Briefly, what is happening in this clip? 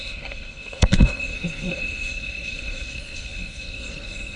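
A steady, high insect drone, a cricket-like trill.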